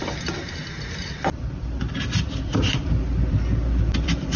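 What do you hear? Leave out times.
Kitchen cooking sounds: food sizzling in a frying pan.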